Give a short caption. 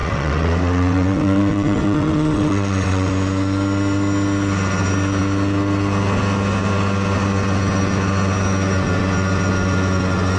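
Motor vehicle engine running steadily while driving.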